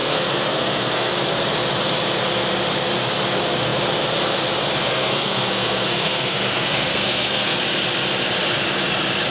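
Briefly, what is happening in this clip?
Yak-54's nine-cylinder M-14P radial engine and propeller heard from inside the cockpit in cruise flight, a loud, steady drone.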